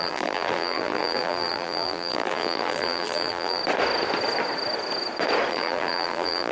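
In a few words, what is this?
fireworks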